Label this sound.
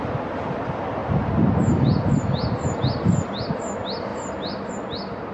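bird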